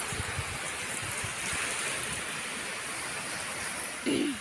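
Small waves washing onto a pebble beach: a steady rushing wash. A short voice with falling pitch cuts in briefly near the end.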